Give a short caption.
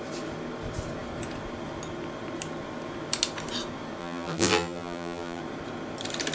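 Light clicks and small metallic taps of tweezers and a flat screwdriver working film into the threading path of a Silma 250s Super 8 projector.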